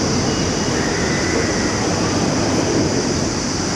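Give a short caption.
Steady rushing noise throughout.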